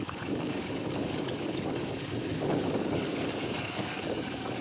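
A motorcycle running along a road, heard from the pillion seat, with wind rushing over the microphone.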